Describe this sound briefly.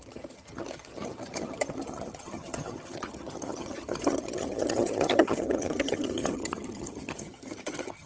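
Hard plastic wheels of a toddler's push-along ride-on toy tractor rolling and rattling over paving and asphalt, a continuous gritty clatter with many small clicks that swells and fades as it is pushed.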